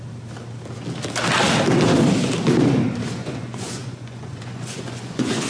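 Thuds of bare feet on dojo mats and swishing movement of people practising a sword kata, loudest about one and a half seconds in.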